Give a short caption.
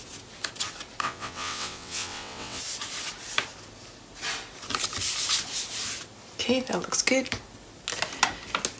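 Paper and cardstock being handled: irregular rustling and rubbing strokes with a few sharp taps.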